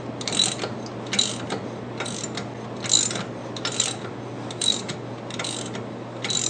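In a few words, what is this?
ratchet wrench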